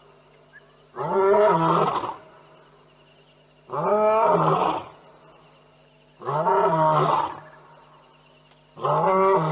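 Lion roaring at night: four deep roars about every two and a half seconds, each lasting about a second.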